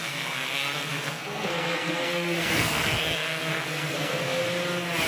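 Two-stroke 120cc underbone racing motorcycle engine revving hard, its pitch rising and falling.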